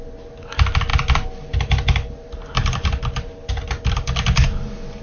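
Typing on a computer keyboard: irregular clusters of key clicks as a word in a command line is deleted and retyped, over a faint steady hum.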